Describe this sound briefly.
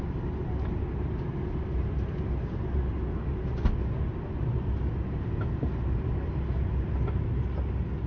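Steady low rumble of a parked Boeing 737 MAX 9's cabin air system during boarding.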